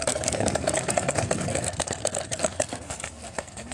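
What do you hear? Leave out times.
Electric scooter riding over an asphalt path.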